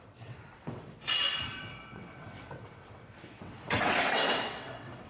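Steel sword-and-buckler sparring: a sharp metallic strike about a second in that rings and fades over about a second, then a louder noisy burst lasting about half a second around four seconds in as the fencers close.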